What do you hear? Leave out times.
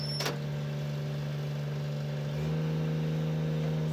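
Bobcat 463 skid-steer loader's small three-cylinder diesel engine starting up.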